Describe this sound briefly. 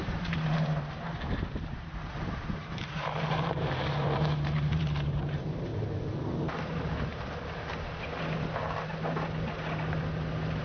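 Pickup truck driving across lake ice while towing an ice house, its engine humming steadily with road noise from the tyres and wind buffeting the exterior-mounted microphone.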